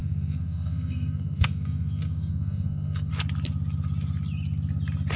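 Insects calling in one steady high tone over a steady low drone that pulses rapidly, with a few short clicks scattered through.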